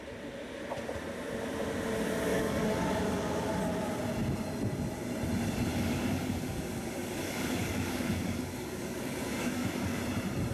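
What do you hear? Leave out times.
DB Class 146 electric locomotive hauling double-deck regional coaches approaches and passes close by.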